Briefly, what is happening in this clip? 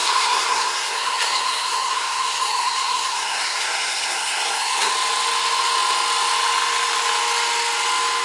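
Old-model iRobot Roomba robot vacuum running on carpet: a steady motor whine whose pitch sags for a moment several times, with a few sharp clicks.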